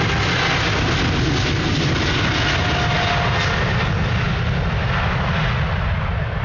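Boeing 777F freighter's twin GE90 turbofans at takeoff thrust, a loud steady jet roar with faint whining tones as the aircraft races down the runway past. The high hiss thins slightly near the end as it moves away.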